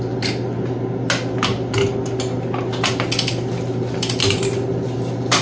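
Ratcheting torque wrench on cylinder head bolts: sharp clicks, some single and some in quick runs, as the wrench is swung and reset to tighten the head down bolt by bolt.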